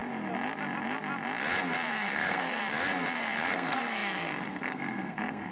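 Suzuki motorcycle engine running with no exhaust fitted, very loud and raspy. The throttle is blipped over and over, about twice a second, so the revs climb and drop in quick succession.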